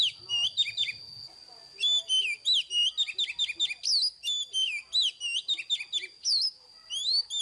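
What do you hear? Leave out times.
Oriental magpie-robin singing: fast runs of varied whistled notes and sharp down-slurred chirps in bursts separated by short pauses, over a thin steady high tone.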